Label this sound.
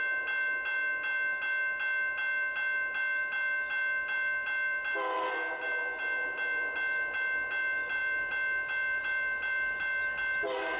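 train horn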